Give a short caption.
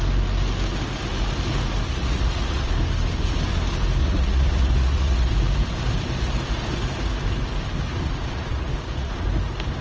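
Car driving in the rain: a steady low rumble of the car with a hiss of rain and wet road.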